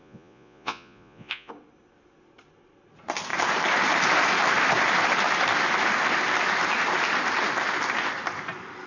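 A few sharp clicks of snooker balls striking, then applause starts about three and a half seconds in, holds for about five seconds and fades away.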